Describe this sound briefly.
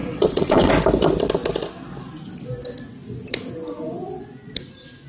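Metal pliers clicking and scraping against a tiny metal motor can as it is prised apart to free its magnet.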